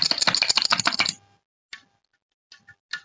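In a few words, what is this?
slime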